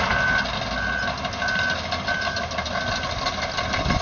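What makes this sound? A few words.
earthmoving machinery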